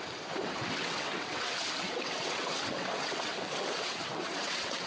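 Heavy downpour falling on a flooded street: a steady hiss of rain with many small splashes and drips.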